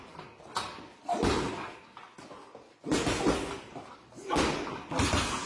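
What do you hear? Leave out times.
Repeated impacts from MMA training: strikes or bodies hitting pads, a bag or mats, landing in quick irregular clusters with short pauses between.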